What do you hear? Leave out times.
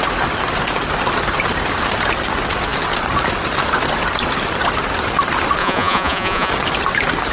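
Steady rain falling on the surface of a lake, an even hiss dotted with many separate small drop ticks.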